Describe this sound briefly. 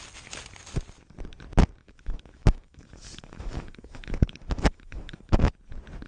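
Cat moving with a GoPro strapped to it.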